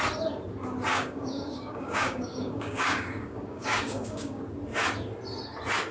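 Spatula tool dragged in short strokes through wet textured wall paint: seven faint scrapes, about one a second.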